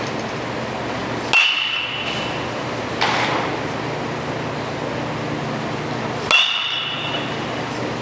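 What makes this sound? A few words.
baseball bat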